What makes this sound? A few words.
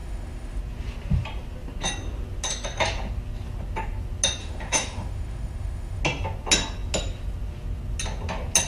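wrench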